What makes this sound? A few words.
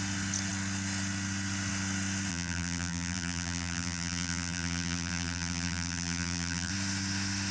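aircraft engine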